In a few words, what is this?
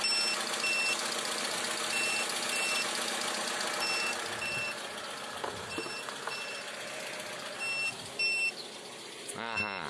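jump starter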